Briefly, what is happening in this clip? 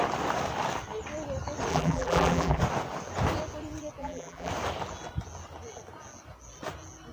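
A large sack rustling as it is picked up and handled, with quiet voices talking in the background.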